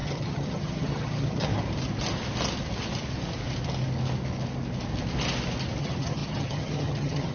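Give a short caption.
Wire shopping cart rolling across a concrete store floor, its wheels running and basket rattling, with a few sharper clicks and a steady low hum underneath.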